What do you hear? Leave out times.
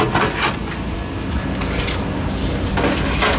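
A quilted fabric microwave potato bag being handled and set down in a microwave: a few soft rustles and light knocks scattered through, over a steady low hum.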